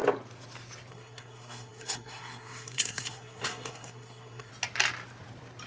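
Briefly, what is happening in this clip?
Cutlery clinking and scraping on plates, with irregular small knocks of dishes and a cup being handled, over a steady low hum.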